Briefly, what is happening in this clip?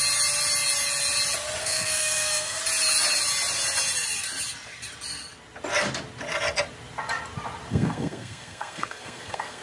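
Electric angle grinder working steel plate: a steady hiss over a motor whine that wavers and dips as the disc is pressed into the metal.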